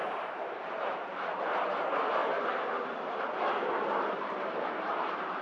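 Jet engines of a twin-engine airliner landing, a steady rushing noise that swells and eases slightly.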